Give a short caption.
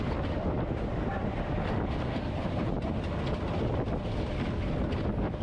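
Roller coaster train running along its steel track, heard from a seat on board: a loud, steady wheel-and-track rumble with no letup.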